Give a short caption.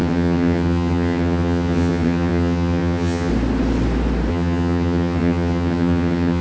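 A Taiwan Railway EMU3000 electric multiple unit standing still at the platform, its on-board equipment running.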